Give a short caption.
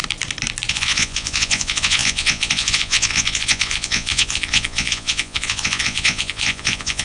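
Steady fast typing on a Ginkgo65 Pro custom mechanical keyboard with heavily lubed DangKeebs Cookies n Cream tactile switches and NicePBT keycaps, the plate on mixed silicone and poron gaskets. The key strikes sound a little muted.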